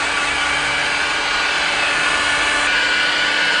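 Electric heat gun running, its fan blowing hot air in a steady, even rush with a faint steady hum underneath, used to heat crackle-effect spray paint so it cracks.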